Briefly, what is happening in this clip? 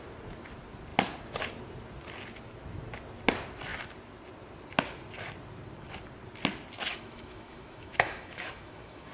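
Martial artist performing a Baji form.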